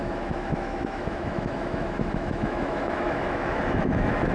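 Tenryū Hamanako Railroad diesel railcar idling at the station platform, a steady engine hum, with irregular short low thumps of wind buffeting the microphone.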